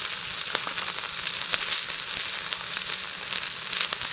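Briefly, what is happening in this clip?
Whole fish frying in a pan over a campfire: a steady sizzle laced with fine crackles.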